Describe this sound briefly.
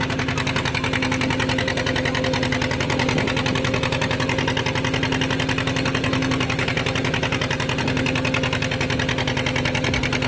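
Fishing boat's engine running steadily at an even speed, a constant low drone with a fast, regular chug.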